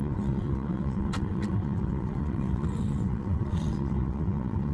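Steady low rumble of a Boeing 737's engines at low power, heard inside the cabin while the airliner taxis. Two short sharp clicks come a little over a second in.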